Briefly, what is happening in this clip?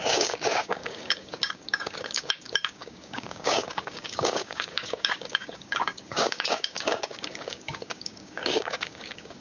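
Close-miked eating sounds: wet chewing and slurping of a noodle and meat stew, and broth sipped from a bowl, in a string of short irregular bursts.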